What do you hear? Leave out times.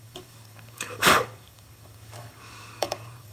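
Adjustable stitch groover cutting a stitch groove into the leather of a knife sheath, guided along a steel rule: several short scraping strokes.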